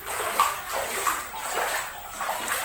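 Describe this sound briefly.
Footsteps wading through shallow floodwater on a tiled floor.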